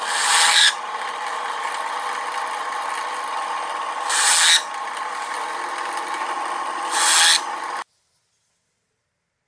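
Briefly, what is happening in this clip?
Electric drill running as its bit bores into plywood, a steady motor whine with louder rasping surges as the bit cuts, the last three short and sharp.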